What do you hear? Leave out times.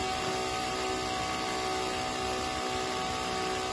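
Small petrol brush cutter engine running steadily at high speed under load on a dynamometer test bench. It holds a constant pitch with a dense, continuous noise.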